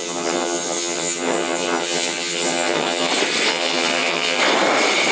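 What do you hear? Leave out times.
Business jet's engines spooling up to takeoff power with a rising whine.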